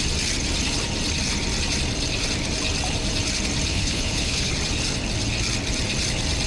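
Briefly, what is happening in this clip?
Spinning reel cranked steadily, its gears and anti-reverse clicking in a continuous fine ratchet-like whir as a lure is retrieved.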